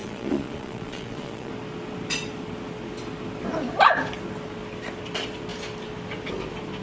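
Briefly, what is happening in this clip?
Shih-poo puppy barking a few short, separate times.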